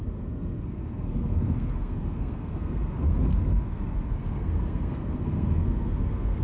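Steady low rumble of a car's engine and tyres heard from inside the cabin while driving slowly in traffic, swelling briefly a little under three and a half seconds in.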